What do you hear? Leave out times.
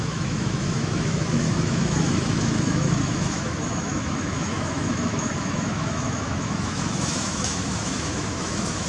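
Steady rushing outdoor background noise with no distinct events.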